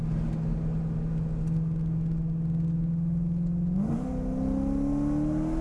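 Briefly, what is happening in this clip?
Supercharged BMW M3 engine heard from inside the cabin, climbing in pitch under acceleration and dropping off sharply when the throttle is lifted or a gear is changed.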